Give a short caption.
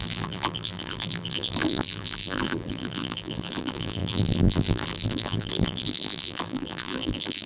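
Scattered clicks and clinks of metal and plastic parts being handled around a metal pail.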